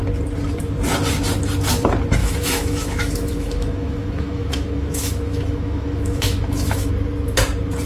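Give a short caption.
A kitchen knife slicing through raw pork belly on a wooden cutting board: quiet sawing and scraping strokes with occasional knocks of the blade against the board. A faint steady hum runs underneath.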